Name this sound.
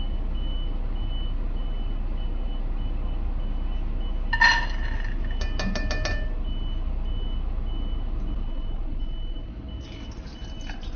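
pouring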